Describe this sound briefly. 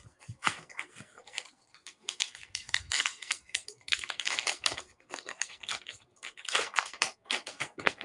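A baseball card pack's foil wrapper crinkling and tearing as it is ripped open by hand.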